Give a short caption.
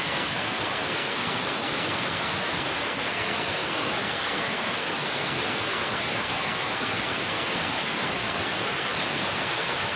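Steady, even hiss of noise, unchanging in level throughout, with no other sound in it.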